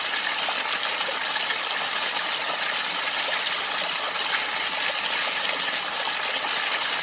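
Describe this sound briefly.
Waterfall: water falling and splashing in a steady, unbroken rush.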